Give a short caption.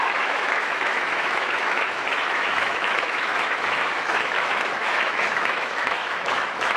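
Theatre audience applauding.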